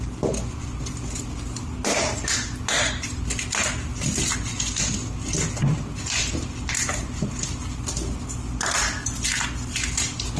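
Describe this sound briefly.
Fresh pressed powder blocks crushed by hand, giving irregular sharp crunches and crumbles, some in quick clusters with short lulls between.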